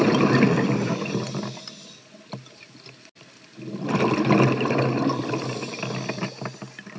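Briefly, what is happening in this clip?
Scuba diver breathing underwater through a regulator.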